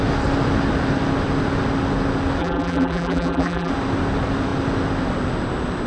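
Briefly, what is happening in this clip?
A Turnigy D2826-10 1400 kV brushless outrunner motor drives an 8x5 propeller on a Bixler 2 foam plane in flight, heard from on board as a steady propeller drone over a constant rush of air noise.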